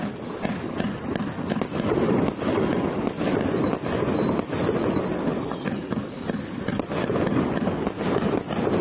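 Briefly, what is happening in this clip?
Maxsem MC251 fireworks cake firing continuously: a dense run of launch thumps, pops and crackling bursts.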